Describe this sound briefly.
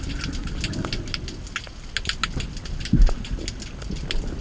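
Underwater sound in a kelp forest: a steady crackle of fine clicks over a low rumble of water movement.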